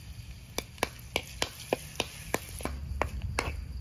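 Metal ladle knocking and scraping against a metal wok, about three sharp clinks a second, as a chopped mixture is stirred and fried in oil.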